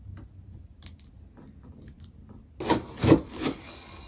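Cardboard shipping box being opened: faint scraping and ticking of a tool working at the packing tape, then about three seconds in a few loud cardboard scrapes and rustles as the flaps are pulled open and the inner box is handled.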